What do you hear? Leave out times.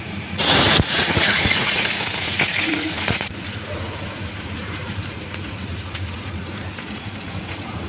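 Water poured into a frying pan of pointed gourd and onion in hot oil.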